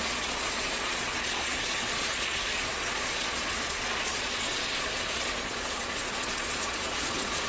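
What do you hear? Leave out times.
Chicken breasts sizzling in hot oil and pan juices in a frying pan, a steady hiss.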